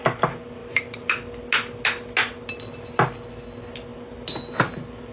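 Hammer striking a center hole punch to punch the centre hole out of a state quarter on a steel bench block: about ten sharp metallic blows at an uneven pace, one near the end leaving a brief high ring.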